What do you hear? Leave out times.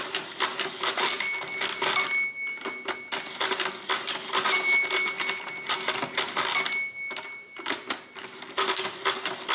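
Precisa 117 pinwheel mechanical calculator being hand-cranked turn after turn, its gears and pinwheels clattering, with a few short pauses.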